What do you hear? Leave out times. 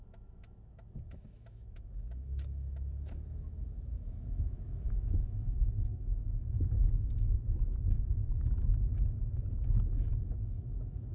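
Car turn signal ticking steadily in the cabin of an idling Mercedes.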